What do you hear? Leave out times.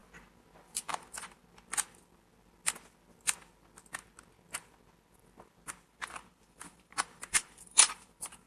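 Scattered light plastic clicks and snaps from a Dell P40F laptop's keyboard and case being pried apart and handled.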